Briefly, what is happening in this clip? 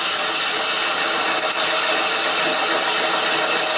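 Metal lathe turning a miniature petrol-engine crankshaft between centres, the tool cutting the centre bearing journal: a steady high-pitched squeal over the running machine, with occasional sharp clicks.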